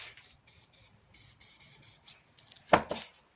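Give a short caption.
Aerosol spray paint can hissing.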